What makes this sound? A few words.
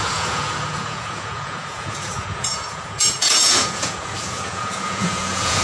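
tyre changer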